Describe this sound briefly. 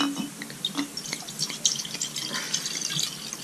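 Sake poured from a glass bottle into a ceramic tokkuri decanter.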